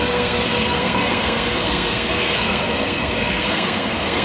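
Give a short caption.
Turbofan engines of jet airliners taxiing at low thrust: a steady rush of engine noise with a steady high whine over it.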